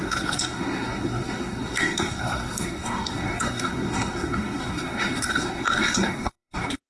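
Typing on a computer keyboard: irregular key clicks, some louder than others, over a faint steady hum. The sound cuts off suddenly about six seconds in.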